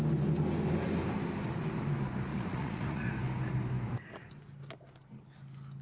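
Honda Civic Type R engine heard from inside the cabin, a loud, steady drone after hard acceleration that slowly eases off. About three and a half seconds in it drops sharply to a much quieter steady hum.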